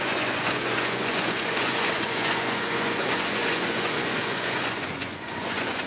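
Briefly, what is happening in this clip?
Vehicle driving over rough ground: loud rattling and clattering with the engine's steady hum underneath.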